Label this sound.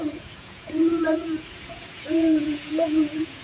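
toddler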